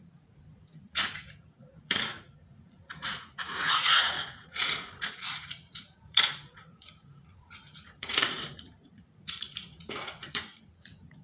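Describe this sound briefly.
Round button badges being slid and set down on a wooden table: a string of irregular clicks and taps, with a few longer scraping slides.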